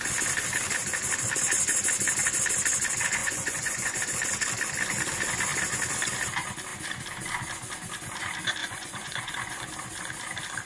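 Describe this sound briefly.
Wilesco live-steam model engines, a D20 and a D48 twin-cylinder marine engine fed from the D20's boiler, running together: steam hisses with a fast, even chuffing rattle from the cylinders.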